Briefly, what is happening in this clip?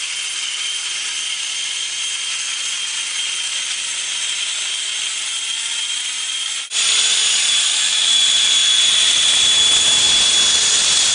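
Electric suction fan of a homemade wall-climbing RC car, running with a steady high-pitched whine as it holds the car against the wall.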